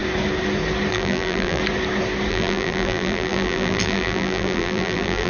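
Tailor's shears cutting through cloth, with a few short sharp snips of the blades, the sharpest about two-thirds of the way through, over a steady low hum.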